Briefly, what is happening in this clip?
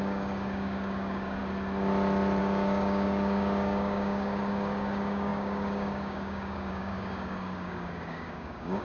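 A race car's engine heard from inside the car under hard acceleration: the pitch climbs through the revs.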